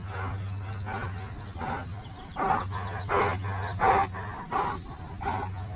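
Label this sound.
dog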